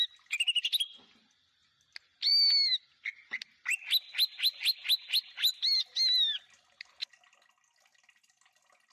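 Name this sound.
leafbird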